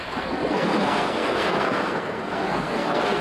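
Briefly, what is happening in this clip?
Continuous splashing and churning of shallow river water as many people wade through it, plunging bamboo fish traps and dragging nets.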